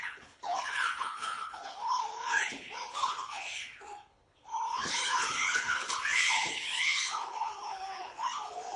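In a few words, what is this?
laughter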